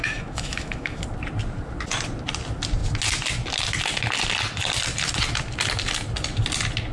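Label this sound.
plastic wrapper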